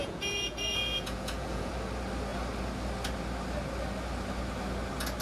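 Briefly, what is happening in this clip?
Excavator's diesel engine running steadily under load as it lifts and swings a heavy load.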